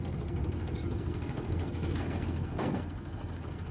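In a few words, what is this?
tractor engine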